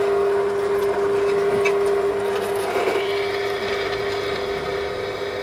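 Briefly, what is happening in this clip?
A small motor running with a steady hum, with rasping, scraping noise along with it.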